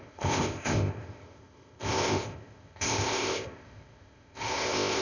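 Stick (arc) welder striking an arc in five short bursts of crackling hiss with a steady buzz under it, the last and longest about a second near the end: tack-welding small steel angle pieces.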